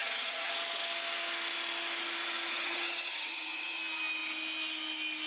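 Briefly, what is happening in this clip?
Portable 10-inch benchtop table saw running at full speed with a steady whine, cutting through the sides of a wooden box one side after another; the whine dips briefly as the blade takes each cut.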